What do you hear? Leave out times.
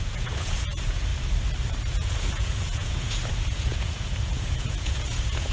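Wind rumbling on the microphone over a faint, steady hiss of light rain just starting to fall, with a few faint ticks.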